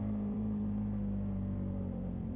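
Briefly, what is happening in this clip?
ATV (quad bike) engine running hard at high revs.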